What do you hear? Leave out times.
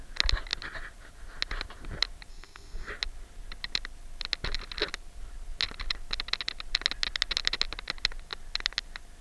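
Scrubbing of a foam-covered steel wheel rim and its tyre: a run of short, irregular scratchy strokes with brief pauses.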